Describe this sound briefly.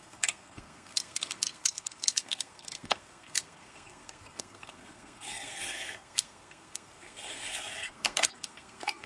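Craft knife cutting black card along a steel ruler: repeated short, scratchy strokes of the blade drawn through the card, with many sharp clicks and taps in between.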